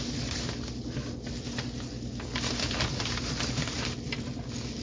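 Plastic freezer bag crinkling and rustling as it is handled and a straw is worked into its opening, with scattered small clicks over a steady low hum.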